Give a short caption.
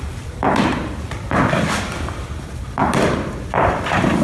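Baseballs thrown in on a short hop, bouncing on the turf floor and smacking into a leather glove during backhand scooping drills.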